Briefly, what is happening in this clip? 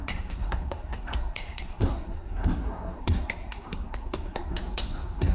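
Body percussion: heavy boot stomps on a wooden floor, each a deep thud, mixed with quicker sharp finger snaps, in a syncopated rhythm.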